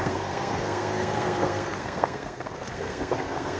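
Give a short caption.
A 50cc GY6 four-stroke single-cylinder scooter engine running steadily as the scooter is ridden along.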